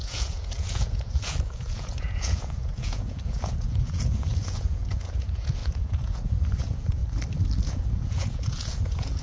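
Footsteps walking through dry leaf litter and grass, a string of irregular crunching steps, with wind rumbling on the microphone underneath.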